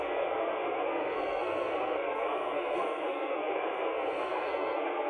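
Steady hiss of static from a CB radio's speaker on an open channel. No station is answering the call.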